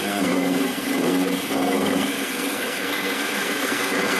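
Chester Model B Super 3-in-1's milling head running, a 16 mm end mill cutting across a mild steel plate about half a millimetre deep: a steady cutting noise, with a humming tone that comes and goes over the first couple of seconds.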